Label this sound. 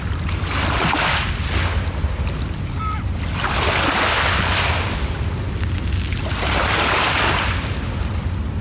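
lake waves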